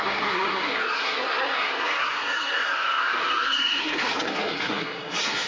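Car-chase soundtrack from a film: car engines running hard, with tyres squealing in long drawn-out tones. A sudden louder burst of engine noise comes about five seconds in.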